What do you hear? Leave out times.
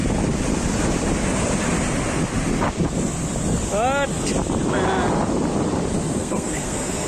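Sea waves breaking and washing up a sandy beach, with wind buffeting the microphone.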